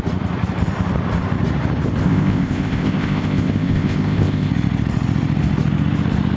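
Road traffic noise on a busy street, with a motor vehicle engine running close by as a steady low drone.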